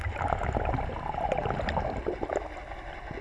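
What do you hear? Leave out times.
Water gurgling and rushing around a diver's camera.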